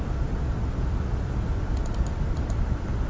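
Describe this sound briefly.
Computer keyboard and mouse clicks, a few sharp taps in small clusters, over a steady low hum.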